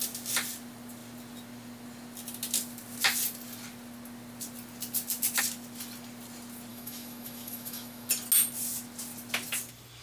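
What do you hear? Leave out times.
Chef's knife slicing through an onion and knocking on a plastic cutting board.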